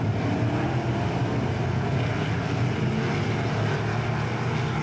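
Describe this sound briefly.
A pack of dirt-track sportsman race cars with V8 engines running hard around the oval, several engines heard at once.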